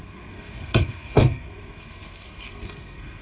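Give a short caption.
Self-adjusting automatic wire stripper gripping and stripping insulation off a red wire.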